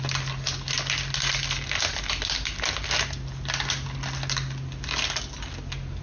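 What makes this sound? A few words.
candy wrapper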